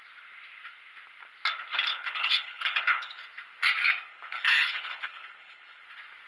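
Wrought-iron gate being unlatched and pushed open: a cluster of irregular metallic rattles, scrapes and clanks between about one and a half and five seconds in.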